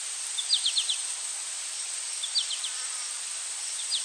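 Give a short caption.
Forest ambience.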